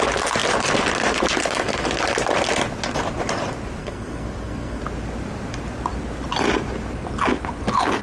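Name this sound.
snack bag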